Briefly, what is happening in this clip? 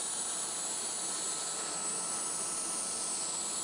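Kerosene-fuelled micro gas turbine jet engine running: a loud steady roar with a thin high turbine whine.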